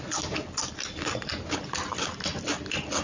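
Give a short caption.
A person eating rice and mutton keema by hand, chewing close to the microphone, with many short mouth clicks and smacks throughout.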